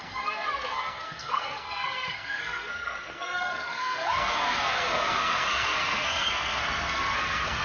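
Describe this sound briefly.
Basketball game in a school gym: a ball bouncing on the hardwood court under the shouts and chatter of players and spectators.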